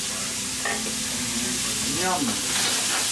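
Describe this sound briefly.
Rice and chicken frying in a hot frying pan over a gas burner, a steady loud sizzle, with a utensil clinking and scraping against the pan as the rice is worked in.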